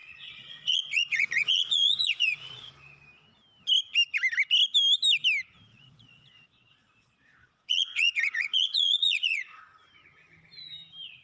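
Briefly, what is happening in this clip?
Oriental magpie-robin singing loudly and energetically in repeated whistled phrases.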